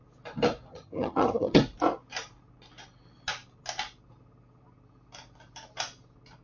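Hard plastic toy pieces being handled, giving a dozen or so short, irregular clicks and knocks, with a quick cluster of them about a second in.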